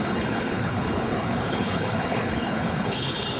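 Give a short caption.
Steady roar of dense road traffic: buses, cars, autorickshaws and motorcycles.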